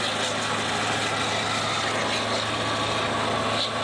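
Scania R580's V8 diesel with a straight-piped exhaust running steadily at an even pitch, heard from inside the cab, with road noise underneath.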